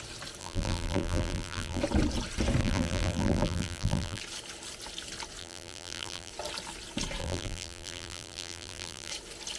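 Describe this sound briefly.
Water running steadily into a sink, with louder splashing surges now and then.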